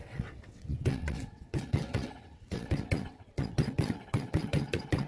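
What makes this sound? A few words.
food pounding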